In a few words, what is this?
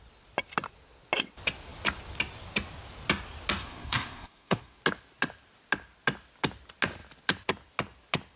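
hatchet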